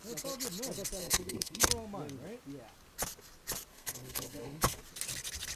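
Several sharp, raspy scrapes of a ferro rod being struck to throw sparks onto tinder, over men's voices talking in the background.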